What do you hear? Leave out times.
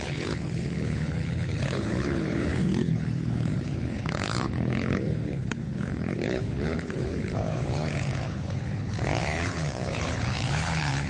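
Motocross dirt bikes racing past on a dirt track, their engines revving up and down continuously, with the pitch rising and falling as the riders work the throttle. Several engines overlap.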